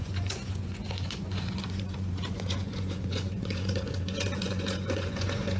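Soft crinkling and scattered small clicks of a clear plastic container being handled close to the microphone, over a faint steady low hum.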